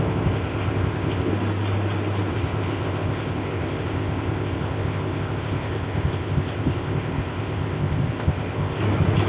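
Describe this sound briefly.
Steady low hum with a light hiss, unchanging throughout.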